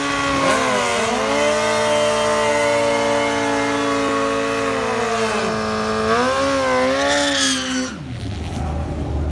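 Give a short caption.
Kawasaki ZX-14 drag bike's inline-four engine revved up hard and held at high rpm for a burnout, the rear tyre spinning on the pavement.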